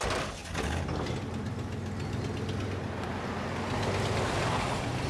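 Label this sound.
pickup truck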